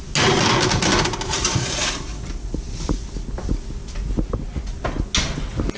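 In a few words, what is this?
oven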